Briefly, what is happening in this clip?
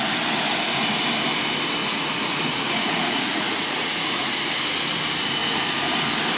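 Pressure washer spray from a Griot's Garage Boss short gun hitting a car wheel and tyre.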